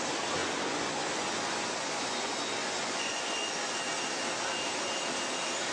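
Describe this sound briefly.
CNC band saw running and cutting wooden chair-leg blanks: a steady, unbroken sawing noise with faint whining tones that come and go.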